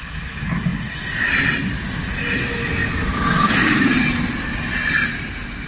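Ganz-Mavag ŽFBH 411 series electric multiple unit passing close by on its rails. The running noise grows louder to a peak a little past the middle, then fades as the train goes by.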